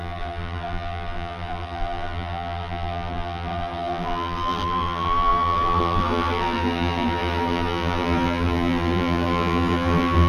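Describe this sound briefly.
Electric multiple unit EN64 pulling away: an electric traction whine holds one steady tone.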